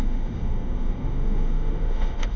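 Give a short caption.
Nissan 370Z's 3.7-litre V6 running with road rumble, heard from inside the cabin while driving.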